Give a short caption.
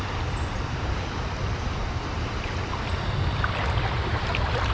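Steady rushing of a swollen creek running high after heavy rain, with a low rumble underneath.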